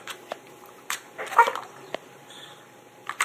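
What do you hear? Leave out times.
Fluffy slime of toothpaste foam and white glue being pressed and kneaded by hand on a tabletop, giving irregular soft crackles, squishes and small pops.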